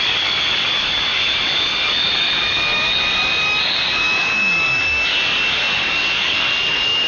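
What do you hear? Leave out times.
Gas turbine jet engine running at full roar.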